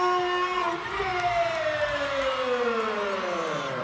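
A single loud pitched tone, held steady for about a second, then sliding slowly and smoothly down in pitch for about three seconds until it fades low.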